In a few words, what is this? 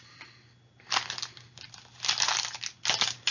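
snack wrapper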